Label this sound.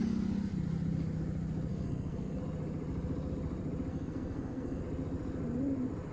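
motorcycle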